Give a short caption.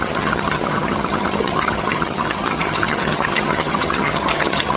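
Curry gravy boiling hard in a wide pan, a steady bubbling full of small pops as the sauce reduces and thickens.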